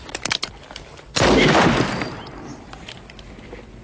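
A few sharp clicks, then a revolver shot about one and a half seconds in, loud and sudden, with an echo that fades over most of a second.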